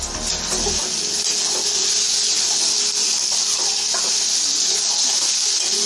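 Diced pumpkin and green chillies sizzling steadily in hot oil in a metal kadai, with a few sharp clicks and scrapes of a steel spatula stirring them against the pan.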